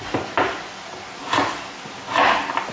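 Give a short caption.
Kitchen knife slicing a raw potato on a plastic cutting board.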